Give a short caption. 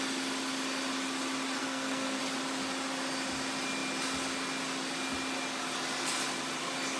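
Several robot vacuums running at once on a tile floor: a steady whir with a constant low hum.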